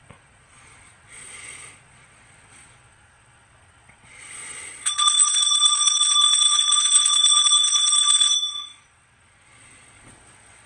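Small metal handbell shaken rapidly, ringing without a break for about three and a half seconds from about four and a half seconds in, then stopping abruptly.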